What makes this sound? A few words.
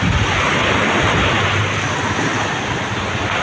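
ocean waves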